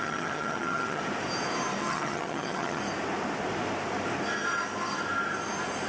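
Carving knife whittling a pine Dala horse, the blade scraping and squeaking through the wood in repeated cuts, over a steady background noise.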